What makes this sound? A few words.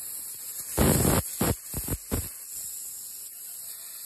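compressed air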